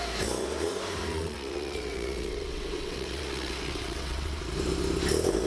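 Modified Subaru STI hatchback's turbocharged flat-four engine running at low speed through its Cobb cat-back exhaust as the car creeps forward, the exhaust note swelling near the end with a couple of brief sharp clicks along the way.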